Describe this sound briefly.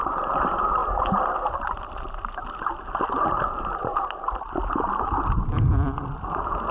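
Muffled underwater noise picked up by a camera held below the surface: a low water rush and gurgling that swells and fades several times, with a few faint sharp ticks.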